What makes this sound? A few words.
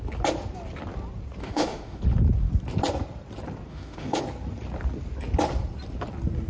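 drum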